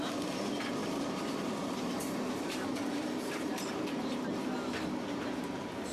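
Heard from inside the cabin of a vintage Lisbon tram 28 climbing uphill: steady running noise of the tram on its rails, with frequent sharp clicks and knocks as the old car rattles.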